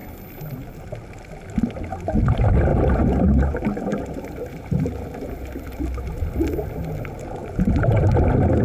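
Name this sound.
diver bubbles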